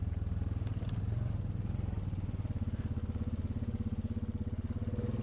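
Honda Rubicon ATV's single-cylinder four-stroke engine running steadily as the four-wheeler rides along, with an even low pulsing exhaust note.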